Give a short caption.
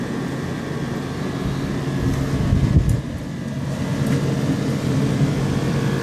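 Emerson Quiet Kool 19,000 BTU window air conditioner running: a steady hum from its rotary compressor with the fans blowing air.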